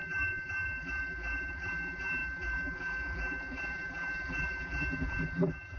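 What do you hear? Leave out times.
Diesel locomotive's multi-chime air horn sounding two long blasts.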